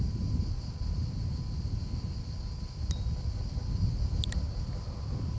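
Steady low outdoor rumble of wind and background noise, with a faint steady high hiss and a few light clicks a little past the middle.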